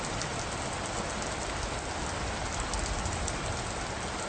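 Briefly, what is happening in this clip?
Steady rain, an even hiss with fine patter of drops.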